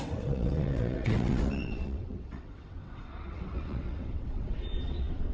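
Elevator car button click, then the car doors closing with a knock about a second in, followed by the Fujitec traction elevator car setting off with a low steady hum that grows toward the end.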